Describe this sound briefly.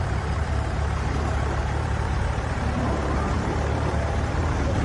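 Steady low engine rumble, like an idling truck, with an even hiss over it, most likely the RC crane truck's running sound.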